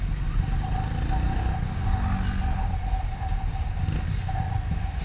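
Ride noise from a motorcycle moving slowly in traffic: engine rumble and wind on the bike-mounted camera microphone. A steady high tone runs alongside, dropping out briefly near the start.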